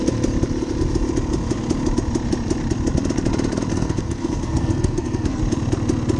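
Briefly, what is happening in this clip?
Two-stroke dirt bike engine running under load as the bike rides a trail, the note holding fairly steady with small rises and falls in revs.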